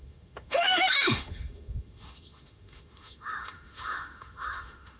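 A thoroughbred stallion whinnies once, loud and short, about a second in. The call quavers and drops in pitch at the end.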